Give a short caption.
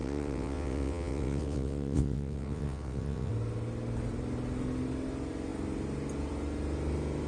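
Isuzu FVR truck's six-cylinder diesel engine heard from inside the cab, pulling up through the gears.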